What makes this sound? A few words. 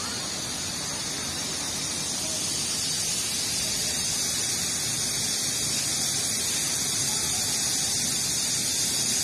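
stream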